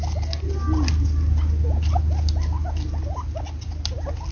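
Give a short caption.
Soft pecking, scratching and pattering of francolins feeding on seed, a dense run of small ticks with a few sharper taps, over a faint low hum.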